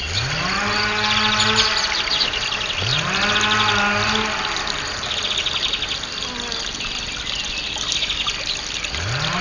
Vinarje, Maribor - chainsaw at work
changed position... now the chainsaw is working, dominating the village's soundscape.